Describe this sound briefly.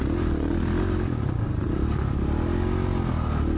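Dirt bike engine heard from on board while riding. It runs continuously, its pitch rising and falling again and again as the throttle opens and closes.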